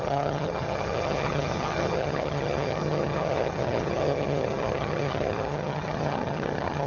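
MD Explorer helicopter hovering, its turbine and rotor running steadily with a low rotor throb underneath.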